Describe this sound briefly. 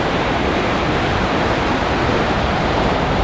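Ocean surf breaking and washing up a sandy beach, a steady rushing wash, with wind rumbling on the microphone.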